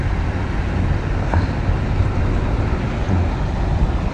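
Steady rumbling wind noise on the microphone, with one faint click about one and a half seconds in.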